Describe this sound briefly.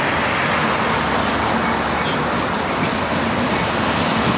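City street traffic with trams running along the rails: a steady mix of road-vehicle and tram running noise.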